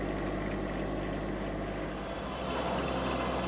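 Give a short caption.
Bobcat MT85 mini track loader's diesel engine running steadily.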